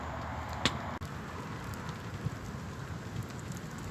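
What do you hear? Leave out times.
Wood campfire burning with a steady hiss and a few sharp pops.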